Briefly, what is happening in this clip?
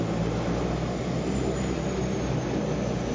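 Floatplane's propeller engines running steadily, heard from inside the cabin as it runs on the water after touchdown.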